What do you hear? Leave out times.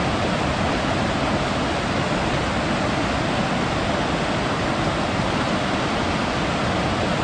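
Waterfall: a steady, even rush of falling water that starts abruptly.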